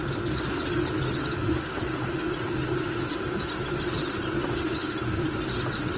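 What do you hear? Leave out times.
Voron V2.4 CoreXY 3D printer running a fast print: a steady fan whir with the stepper motors' buzz rising and falling as the toolhead darts back and forth.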